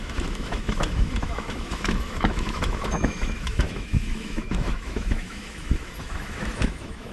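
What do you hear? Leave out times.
Mountain bike riding fast down a dirt forest trail: tyre noise and rattling from the bike, with many sharp knocks as it rolls over roots and small drops. Wind rumbles on the microphone.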